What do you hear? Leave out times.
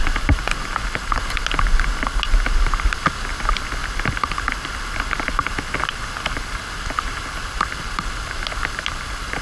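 Wind rumbling on the microphone and a steady hiss, with many scattered light clicks and ticks.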